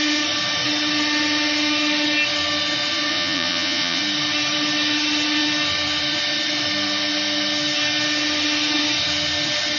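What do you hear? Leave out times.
Air-cooled CNC router spindle running at speed with a steady whine while its bit carves grooves into a fiberboard panel. The cutting noise swells slightly as the head moves along the design.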